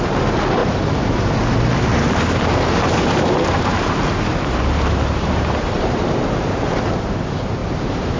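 A Toyota HiAce minibus driving on a sandy dirt road, its engine and tyres swelling as it passes about two and a half seconds in, over a steady hiss of surf and wind.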